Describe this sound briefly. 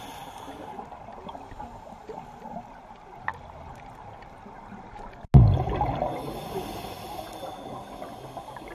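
Scuba diver breathing through a regulator underwater.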